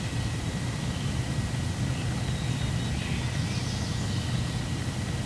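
Outdoor ambience: a steady low rumble with faint bird calls, one clearer call about three seconds in, over a faint steady high tone.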